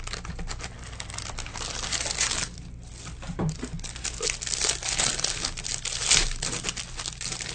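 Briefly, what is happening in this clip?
Plastic wrapper of a trading-card pack crinkling and tearing as it is opened by hand.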